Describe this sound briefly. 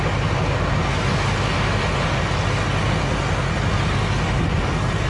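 Diesel engine of a Bastion coastal missile launcher truck running steadily.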